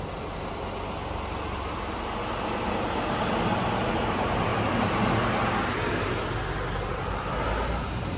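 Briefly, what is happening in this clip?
PDQ Tandem Surfline touchless car wash at work on the car.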